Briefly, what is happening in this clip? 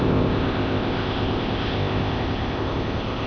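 Canadian Pacific diesel freight locomotive running as it approaches, a steady engine rumble with wheel and rail noise that grows gradually louder as the train draws nearer.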